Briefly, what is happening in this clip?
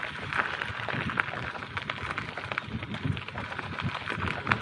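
Bicycle being ridden: steady rolling noise from the tyres, with a low rumble and many small irregular clicks and rattles.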